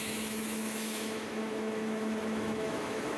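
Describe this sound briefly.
Steady hum of a running machine motor with a constant low tone.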